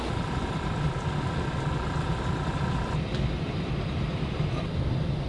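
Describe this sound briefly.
Steady low mechanical hum of workshop background noise.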